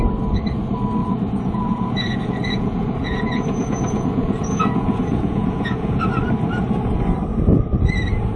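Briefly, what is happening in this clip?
Komatsu D41P crawler bulldozer's diesel engine running as the machine travels.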